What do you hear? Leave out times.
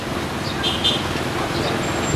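Street traffic noise with motorbike engines running and passing.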